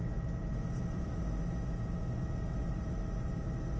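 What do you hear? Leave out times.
Helicopter in flight: a steady low drone of rotor and engine with a steady high whine on top.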